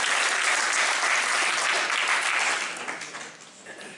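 Audience applauding, a dense clapping that thins out and dies away over the last second and a half.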